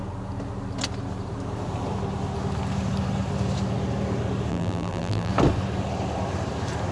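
Chevrolet Silverado 2500HD pickup idling with a steady hum. There is a light click about a second in, and a truck door is slammed shut with one loud bang near the end.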